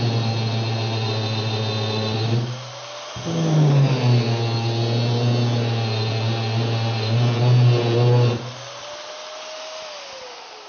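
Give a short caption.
Makita GA5030 angle grinder running with no disc on a test run after new gearbox gears were fitted, a steady motor-and-gear whine that sounds like new.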